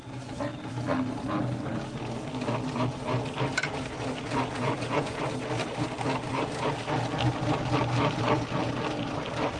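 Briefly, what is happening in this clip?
3-inch scale twin-cylinder live-steam traction engine running under steam: rapid exhaust beats and hiss over a low steady hum.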